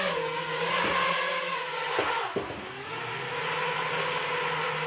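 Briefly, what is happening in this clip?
Racing quadcopter's four T-Motor F40 II 2600kv brushless motors spinning triple-blade 5-inch props in a hover.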